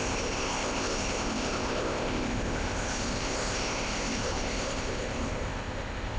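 Diesel-electric freight locomotives working under power, a steady deep engine drone with a rushing hiss over it; the engine note fades about five and a half seconds in.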